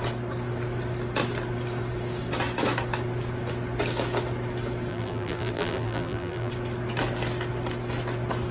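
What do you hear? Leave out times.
Soft, scattered clicks and crackles of someone chewing french fries and picking them up by hand from a pile, over a steady low hum.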